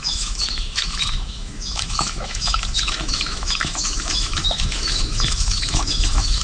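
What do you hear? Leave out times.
A dog eating a treat: irregular crunching and clicking as it chews.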